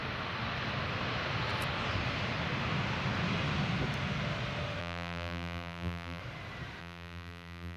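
Airbus A320neo jet engines rushing as the airliner rolls out along the runway after touchdown. The noise is loudest about three to four seconds in and then fades, with a faint high whine near the end. Low gusty wind rumble sits underneath.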